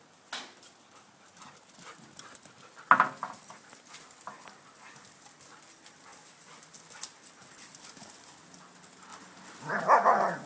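Dogs at play: scattered scuffling and clicks, a sharp bark about three seconds in, and a louder second-long outburst of barking near the end.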